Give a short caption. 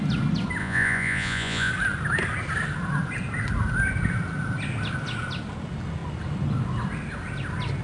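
Wild birds calling outdoors.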